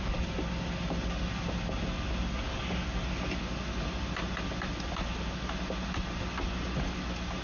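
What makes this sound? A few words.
utensil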